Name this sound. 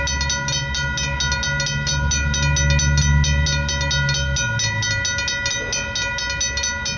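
crossing bell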